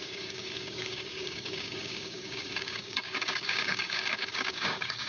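Water from a garden hose backfilling a boat hull's drain-plug hole and spilling back out, splashing onto pavement, flushing manufacturing chips of aluminium and fiberglass out of the lower bilge. The splashing gets louder about three seconds in.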